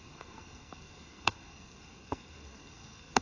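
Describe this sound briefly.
About eight sharp, short clicks at uneven intervals over a faint steady low rumble.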